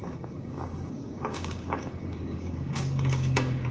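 Light clicks and knocks of a plastic electric-fan blade being handled, turned over and wiped with a cloth, several scattered through the second half. A low steady hum comes in near the end.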